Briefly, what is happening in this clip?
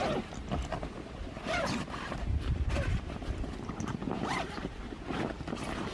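Zip of a carp retention sling being pulled open in several short runs, with rustling of the sling's fabric.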